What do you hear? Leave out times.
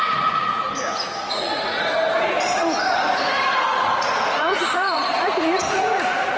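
Basketball game sounds in a gym: sneakers squeaking on the hardwood floor, a basketball bouncing, and players and spectators calling out, all echoing in the hall.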